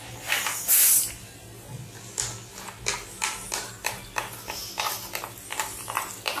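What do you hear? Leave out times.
Metal spoon stirring gram flour and water into a thick batter in a glass bowl.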